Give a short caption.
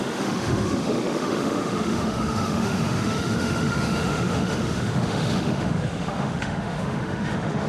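Vienna U-Bahn line U4 metro train running past on the track below.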